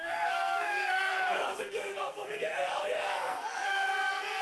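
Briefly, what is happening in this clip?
Several people yelling and whooping at once, long overlapping shouts that rise and fall.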